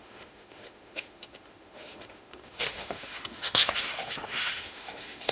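Magazine pages being turned by hand: paper rustling for about two seconds starting around three seconds in, after a few faint taps, with a sharp click near the end.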